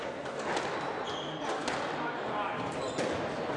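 Squash ball being played: sharp, irregular cracks of the ball off rackets and the court walls. Under them runs a steady murmur of spectators talking in a large, echoing hall.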